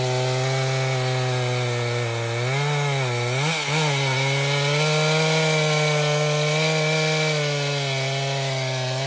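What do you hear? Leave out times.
Large professional two-stroke chainsaw running at high revs, cutting through wood under steady load. The throttle is eased off and opened up again a few times, the pitch dropping and climbing back.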